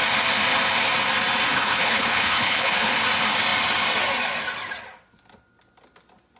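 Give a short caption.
Electric food processor running with its chopping blade, mincing onions.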